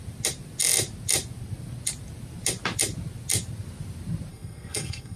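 Noisy Disk Sounder relay clicking sharply at uneven intervals, about a dozen clicks, as the Apple II boots from a floppy-disk emulator. Each click marks the emulated Disk II drive stepping its head to a new track, mimicking the old drive's head-seek noise.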